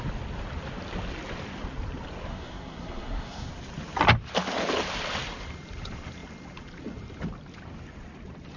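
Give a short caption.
Wind and water noise around a small open panga, fading gradually.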